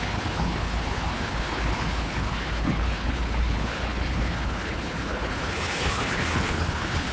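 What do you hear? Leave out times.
Road traffic on a wet city street: a steady rush of tyres and engines with a deep rumble.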